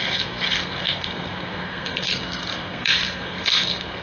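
Small shells clicking as they are scooped from and dropped into the hollowed cups of a wooden pallanguli board. There are a few faint clicks first, then several sharper ones near the end.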